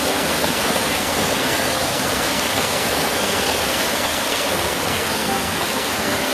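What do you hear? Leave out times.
Mountain stream flowing: a steady rushing of water.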